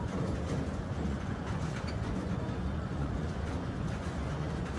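Crawler tracks of a bucket wheel excavator travelling: a steady low rumble of the heavy track plates and rollers, with a brief squeak right at the start.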